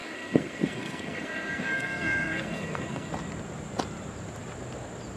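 Distant diesel locomotive air horn sounding one short chord, about a second long, about one and a half seconds in. A few sharp knocks come near the start and again around four seconds, the first of them the loudest sound.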